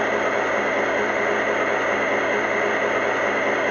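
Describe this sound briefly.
Sound system of an MTH O-scale diesel locomotive model playing a steady diesel engine idle through its small onboard speaker, with a hiss behind it.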